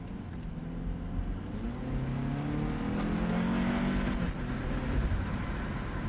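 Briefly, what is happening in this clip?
A 2009 Honda CR-V's four-cylinder engine accelerating hard to about 4,000 rpm.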